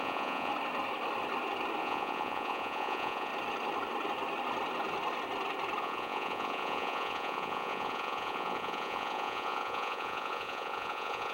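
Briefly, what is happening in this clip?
Diesel locomotive engines running steadily at idle.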